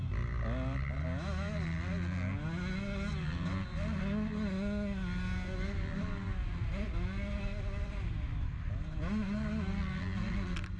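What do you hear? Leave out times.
2015 KTM 150 SX two-stroke motocross bike engine under hard riding. It revs up and drops back again and again, its pitch climbing and falling as the rider goes on and off the throttle.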